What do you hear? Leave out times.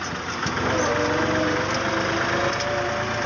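Farm tractor's diesel engine running steadily while it pulls a trailer loaded with soil.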